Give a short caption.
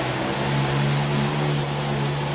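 Robot vacuum cleaners running, a Neato D7 and a Samsung POWERbot VR9300.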